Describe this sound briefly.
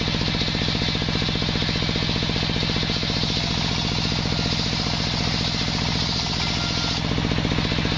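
Large table circular saw ripping sengon wood, a steady high cutting hiss over the saw's engine running evenly underneath.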